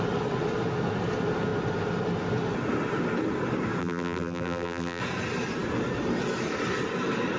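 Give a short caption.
Tracked armoured vehicles, M1 Abrams tanks, running.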